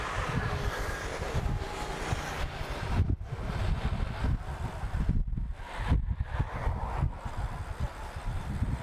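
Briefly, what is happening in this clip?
Wind buffeting the microphone of a camera on a moving bicycle, a deep uneven rumble, mixed with the noise of road traffic.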